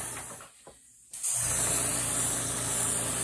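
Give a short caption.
Small airbrush compressor running steadily with a fast pulsing hum, under the hiss of the airbrush spraying paint.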